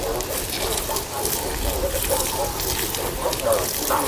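Domestic fowl calling over and over in short, wavering calls, with scattered light clicks.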